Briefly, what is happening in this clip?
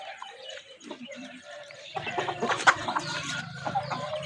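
A flock of chickens and roosters clucking, with many short, scattered calls.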